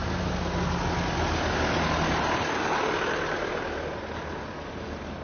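Stampe Vertongen SV-4 biplane's piston engine and propeller running as the plane taxis past. The sound is loud and steady, then fades over the last couple of seconds as the plane moves away.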